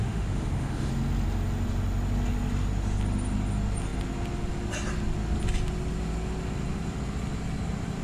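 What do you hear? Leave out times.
Bus engine running as the bus drives, heard inside the passenger cabin.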